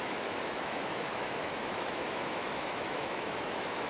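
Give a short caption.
River rapids rushing steadily: a constant, even wash of white water pouring over rocks.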